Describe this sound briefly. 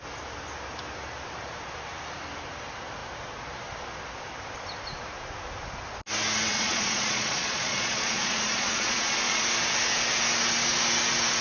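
Outdoor ambience: a steady hiss with a few faint, high bird chirps.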